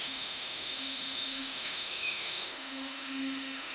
Factory sounds
machinery, mechanical, factory, industrial, hydraulics, machine, metal, field-recording, pneumatics